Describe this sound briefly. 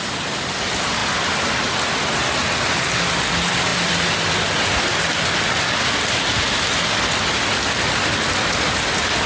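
Steady rain falling on a wet street and sidewalk, a dense even hiss with scattered drop ticks. The hiss swells now and then as cars drive through on the wet road.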